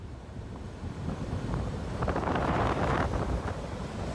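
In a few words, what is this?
wind noise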